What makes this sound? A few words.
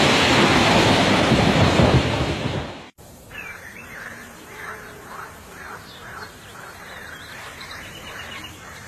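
noise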